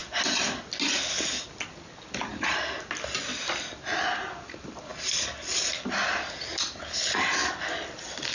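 Forks and spoons clinking and scraping on ceramic plates during a meal of noodles, in short irregular strokes with a few sharp clicks, along with noodles being slurped.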